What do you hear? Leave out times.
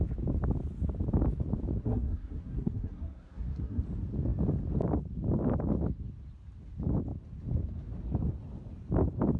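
Wind buffeting the microphone in the open air.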